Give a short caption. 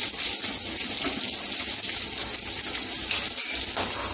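Cumin seeds, bay leaves and green chilli sizzling steadily in hot oil in a non-stick kadai, the tempering (phoron) stage of cooking.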